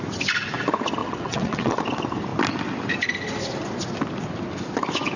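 Tennis rally on a hard court: several sharp racket-on-ball hits, spaced unevenly about half a second to two seconds apart, with short high squeaks of tennis shoes on the court between them.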